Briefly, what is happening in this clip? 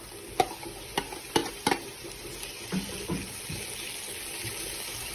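Onions frying in oil in a nonstick pan, sizzling, with a utensil clacking and scraping against the plate and pan as diced tomato and green vegetables are pushed in and stirred.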